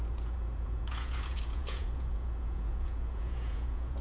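A steady low hum with a few brief rustling, crackling noises, about a second in and again just before two seconds.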